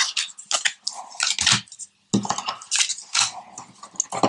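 Stiff playing cards being picked up and laid down on a wooden tabletop: a run of irregular light taps, slides and flicks.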